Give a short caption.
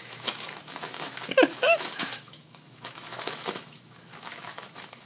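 Wrapping paper crinkling and tearing as a dog paws and tugs it off a wrapped plush toy.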